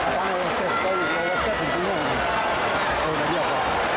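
Large stadium crowd cheering and shouting, many voices calling out at once over a constant din.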